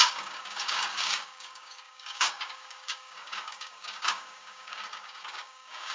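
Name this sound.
tow chain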